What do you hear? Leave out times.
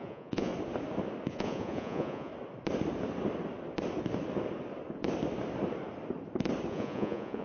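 A 110-shot consumer fireworks cake (Prestige Combi) firing.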